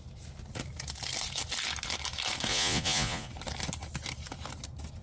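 A foil trading-card booster pack is torn open by hand, its wrapper crackling and crinkling. The tearing is loudest for about two seconds, then dies down to softer crinkles.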